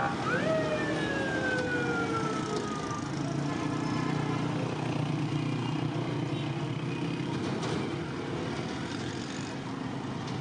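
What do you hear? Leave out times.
Two short horn toots.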